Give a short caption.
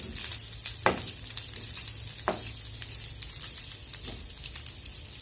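Pork pieces sizzling and crackling steadily in a nonstick frying pan, browning in the fat they have rendered after their juices cooked off.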